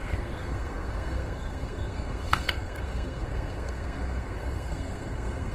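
Steady low background rumble, with two light clicks in quick succession about two seconds in.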